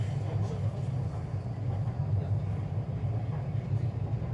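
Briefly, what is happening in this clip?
Incheon Line 2 light-metro train running through a tunnel, heard from inside the front car.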